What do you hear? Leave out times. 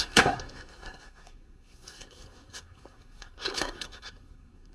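Knocks and rattling in a large aluminium pot as a meat bone is pushed down among the wheat and beans.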